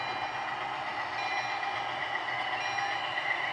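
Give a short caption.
An H0-scale model freight train, a diesel locomotive pulling wagons, runs past a model level crossing with a steady rattling rush of wheels on the track.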